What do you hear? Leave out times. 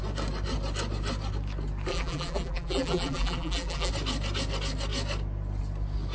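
Flat hand file rasping back and forth over epoxy filler on a Laser dinghy's gunwale, shaving it down flush.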